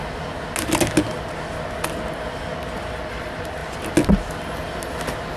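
Small plastic clicks and taps from jumper wires and a multi-pin connector being handled and fitted to a small circuit board, a quick cluster about half a second in, with a louder knock about four seconds in, over a faint steady hum.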